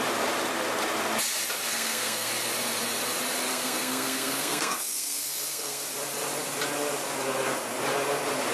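Sawmill log debarker running, its rotating head stripping bark off a log with a steady mechanical din and hum. The sound changes abruptly about a second in and again about five seconds in.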